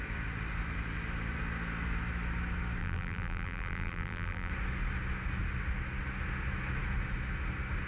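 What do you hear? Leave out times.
Motorcycle engine running steadily at road speed, under heavy wind rush on the microphone.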